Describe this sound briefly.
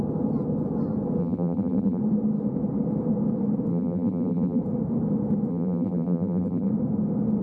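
Steady cabin noise of an Airbus A320 in descent, engine and airflow rushing, heard from a window seat over the wing.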